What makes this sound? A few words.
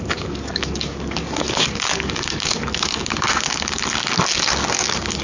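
candy wrapper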